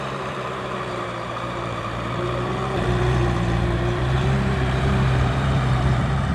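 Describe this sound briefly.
Kubota M6040 tractor's diesel engine running steadily as it pulls a loaded trailer through deep mud.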